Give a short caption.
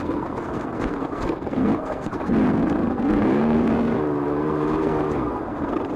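TM 300 two-stroke dirt bike engine running hard under throttle while riding.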